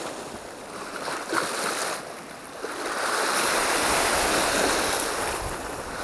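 Small sea waves washing and splashing over the rocks at the water's edge, swelling louder in the second half.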